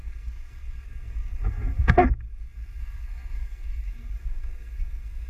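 Indoor swimming-pool hall ambience: a steady low rumble, with a brief loud sound about one and a half seconds in.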